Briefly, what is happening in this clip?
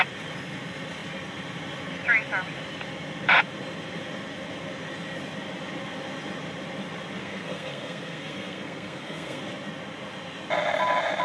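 Freight train cars rolling steadily past, heard from inside a car, with a few short high squeaks.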